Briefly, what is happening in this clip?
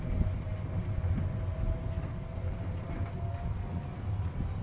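Open-sided tourist shuttle running along a road, heard from on board: a steady low rumble of tyres and body rattle.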